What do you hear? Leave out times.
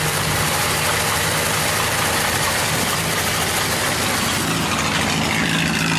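1930 Oakland race car's 90-degree V8, with horizontal roller-cam valves, idling steadily just after being started.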